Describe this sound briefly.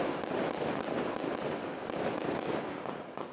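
Celtic Fireworks' Glimmer Glamour, a 100-shot, 20 mm firework cake, firing in rapid volleys: a quick run of launch pops and small bursts, broken by a few short lulls between sequences.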